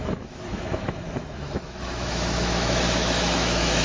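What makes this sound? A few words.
car engine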